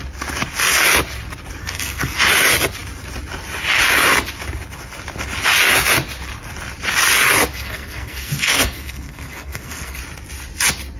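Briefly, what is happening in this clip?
Soapy, sliced microfiber car sponge being ripped apart by hand.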